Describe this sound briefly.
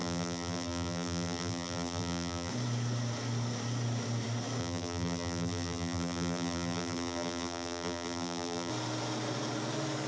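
Electric countertop blender running continuously, its motor working through a thick purée of boiled cassava with milk and butter.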